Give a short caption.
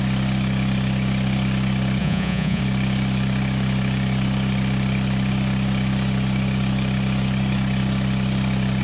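Homebuilt air compressor made from a converted engine, running steadily at idle with a low hum.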